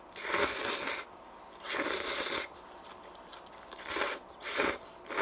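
Kalguksu ramyun noodles being slurped in from chopsticks, five loud slurps: two long ones, then three short ones in quick succession about half a second apart.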